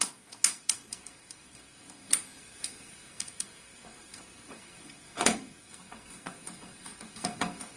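Light irregular clicks and ticks of a Phillips screwdriver and screw against the device's metal rear panel as the filter pack's single screw is fitted and driven in, with one louder knock about five and a half seconds in.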